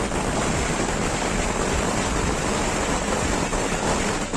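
A string of firecrackers going off in rapid succession: a loud, dense, continuous crackle of pops that blur into one another.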